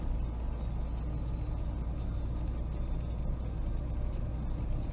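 Semi truck cruising at highway speed, heard from inside the cab: a steady low hum of engine and road noise.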